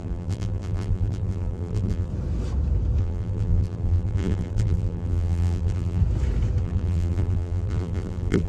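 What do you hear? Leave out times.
Cabin noise of a high-speed train rolling into a station: a steady low rumble with a faint hum, broken by a few sharp clicks or knocks.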